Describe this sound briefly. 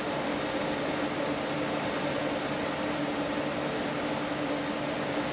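Railjet train standing at the platform, its electric locomotive humming steadily with two held tones.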